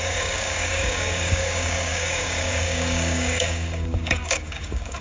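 Homemade battery-electric auger, a salvaged forklift-steering motor driving a cycloidal reducer, whirring steadily as it screws a ground anchor into the soil. About three and a half seconds in, the whir stops with a click, followed by a few knocks.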